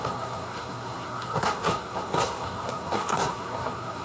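Sharp clicks and knocks of metal telescope parts being fitted and turned by hand on the rear of a Celestron EdgeHD 11 tube, about half a dozen, unevenly spaced.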